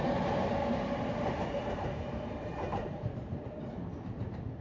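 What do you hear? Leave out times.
Sotetsu 10000 series electric commuter train pulling away from the platform. Its traction motors whine in several tones that rise steadily in pitch as it speeds up, over the rumble of wheels on rail.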